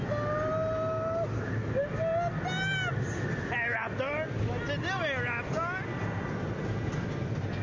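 High-pitched wordless vocalising, like a young child's voice: a long held note, then a quick squeal and a run of rapid rising and falling cries a few seconds in. Underneath is a steady low rumble.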